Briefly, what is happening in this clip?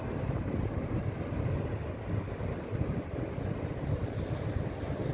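Niagara Falls: a steady, dense rush of water plunging into the gorge, with a heavy low rumble and wind noise on the microphone.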